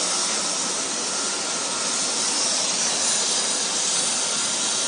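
Gas torch flame hissing steadily as it heats a metal joint.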